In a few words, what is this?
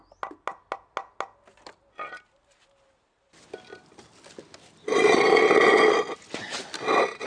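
hammer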